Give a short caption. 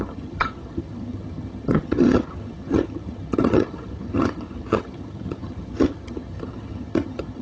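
Loose cornstarch crunching in short, irregular crunches as it is chewed and pressed between the fingers.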